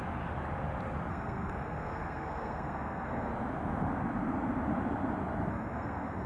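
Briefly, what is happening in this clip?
Airbus A320-232 climbing out at takeoff power.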